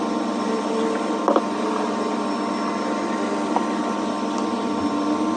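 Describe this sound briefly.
Kitchen prep sounds over a steady low hum: a few sharp clicks and clinks of a metal measuring spoon and spatula against a stainless steel mixing bowl of raw beef.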